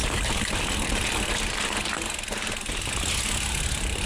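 Mountain bike ridden along a dirt trail: a steady low rumble of wind and tyre noise on the action-camera microphone, with scattered clicks and rattles from the bike.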